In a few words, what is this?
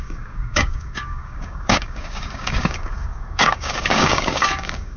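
digging tool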